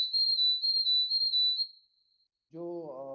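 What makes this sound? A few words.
whistle tone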